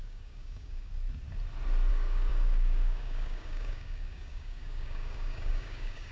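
Motorcycle engine running under the rider as the bike rolls slowly and picks up speed, with a heavy low rumble that is loudest about two to three seconds in.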